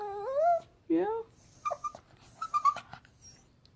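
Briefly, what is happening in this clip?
A puppy whining: short high whimpers.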